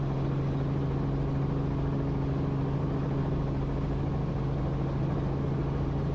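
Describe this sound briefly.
Light helicopter's engine and main rotor running steadily, heard from inside the cabin: a loud, even drone with a strong low hum and a fainter tone above it.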